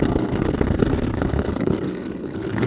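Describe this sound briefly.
Car and motorcycle engines idling and running close by in slow, jammed traffic, with frequent bumps and knocks on the microphone.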